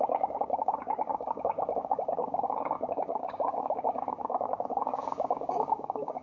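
Air blown steadily through a drinking straw into a cup of watery paint mixed with washing-up liquid: a fast, continuous bubbling gurgle as soapy foam builds up in the cup.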